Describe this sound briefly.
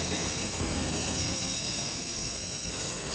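Loaded autorack cars of a freight train rolling past close by: a steady rumble of wheels on rail with several high, steady squealing tones from the wheels.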